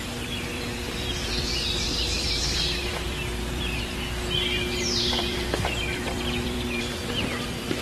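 Woodland ambience with songbirds singing, including a high falling call that comes twice about five seconds apart, over a faint steady low hum.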